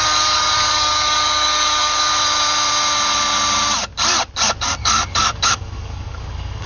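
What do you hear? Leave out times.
Cordless drill driving a screw into a wooden deck top rail.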